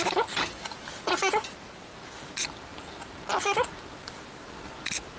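A cat meowing three times in short calls, with two sharp clicks between them; the second click is the loudest sound.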